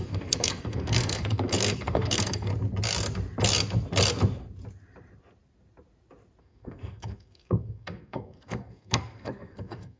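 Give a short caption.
Hand socket ratchet clicking in quick runs as the nuts on a snowthrower's rubber auger-paddle bolts are tightened, with light knocks of tools on the metal auger.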